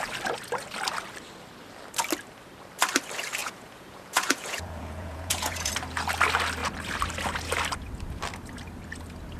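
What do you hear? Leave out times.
Atlantic mackerel being filleted with a knife on a wooden cutting board: scattered sharp taps and knocks of the blade and fish on the board, with wet handling and water sloshing and trickling.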